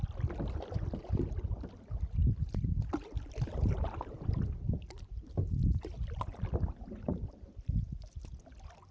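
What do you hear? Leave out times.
Open canoe being paddled across a loch: water splashing and lapping against the hull in irregular bursts, with wind buffeting the microphone in a heavy low rumble.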